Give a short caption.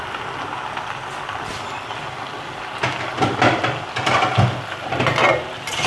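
A metal spatula scraping and knocking against a wok as chow mein noodles are tossed and stir-fried, over a steady frying sizzle.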